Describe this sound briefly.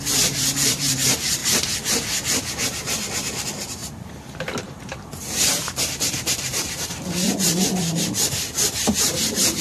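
A hand scrub brush scrubbing a vinyl golf-cart seat in fast back-and-forth strokes, stopping briefly a few times.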